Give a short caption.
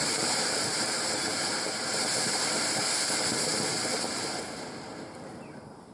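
Category F1 ground fountain firework burning: a steady hiss of spraying sparks and stars, opening with a sharp crack.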